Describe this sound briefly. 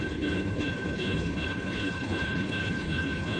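Freight cars rolling past on steel wheels: a steady rumble with clatter over the rail joints. A grade-crossing bell rings over it in steady high tones.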